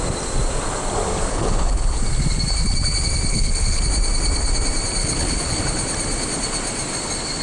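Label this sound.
ocean waves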